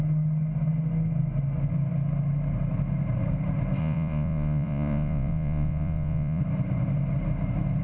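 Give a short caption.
Tow boat's engine running at speed.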